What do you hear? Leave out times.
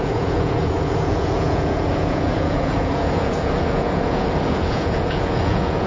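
Diesel-electric EMD locomotive running, heard from inside its cab: a steady, loud engine rumble with a low hum.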